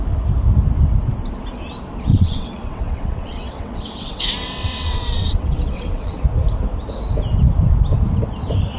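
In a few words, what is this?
sheep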